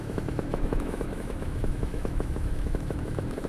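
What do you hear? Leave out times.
Paramotor in flight: wind rushing and buffeting the microphone over a rough engine-and-propeller rumble, with no clear steady engine note.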